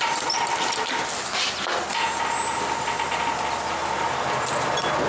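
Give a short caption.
Saddled horse walking on a sand arena, its hoofbeats soft.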